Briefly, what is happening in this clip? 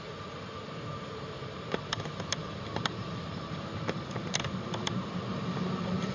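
Class 182 electric locomotive (Škoda-built, ex-ČSD) running light and approaching, growing steadily louder, with a steady high whine throughout.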